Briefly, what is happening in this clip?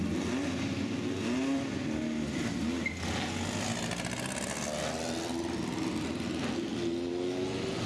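Historic racing car engines idling and being blipped again and again, the revs rising and falling in quick swoops, as a car pulls away.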